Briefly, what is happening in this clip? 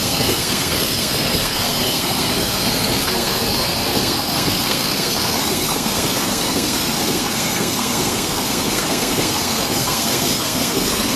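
High-speed automatic flat-bed die cutting machine running at production speed: a steady, fast mechanical clatter with a hiss over it.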